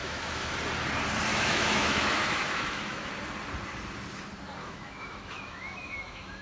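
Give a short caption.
A light tipper truck driving past close by.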